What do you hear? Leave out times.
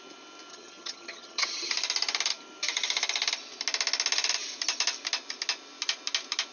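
Hammer blows on a plywood bookshelf, coming in quick runs of strikes with pauses between.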